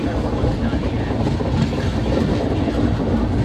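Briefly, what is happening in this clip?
Durgiana Express passenger train running along the track, heard from aboard: a steady rumble of wheels on rails with a light clickety-clack.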